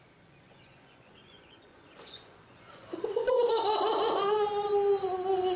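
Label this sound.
human laugh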